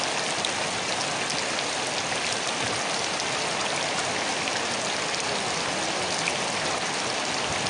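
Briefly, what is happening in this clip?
Steady, gentle rain falling: an even hiss dotted with the fine ticks of many small drops, with no thunder.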